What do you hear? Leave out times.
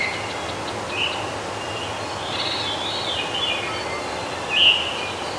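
Several songbirds singing, faint.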